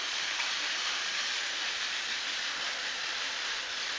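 Battery-powered TOMY toy trains running on plastic track, a steady, even whirring hiss.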